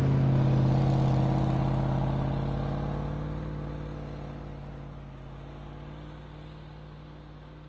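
First-generation Toyota Sequoia's 4.7-litre V8 driving up a snow-covered trail through deep snow. The engine note holds steady and fades gradually as the truck moves away.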